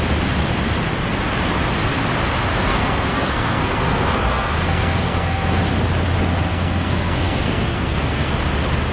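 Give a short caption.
A road vehicle driving along, with steady road and wind noise and a low engine hum that shifts in pitch a few times as the speed changes.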